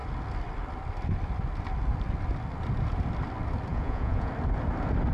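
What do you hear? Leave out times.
Wind buffeting the microphone of a camera mounted on a moving road bike, over steady tyre and road noise.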